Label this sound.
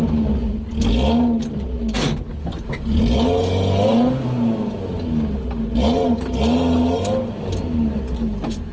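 4x4 engine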